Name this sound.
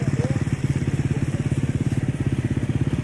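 motor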